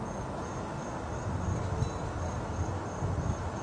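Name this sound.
insect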